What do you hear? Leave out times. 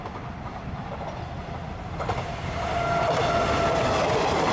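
A train passing on the line.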